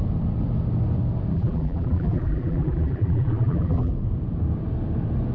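Steady road and wind noise of a Nissan sedan cruising at highway speed, heard from inside the car: an even, mostly low noise with no breaks.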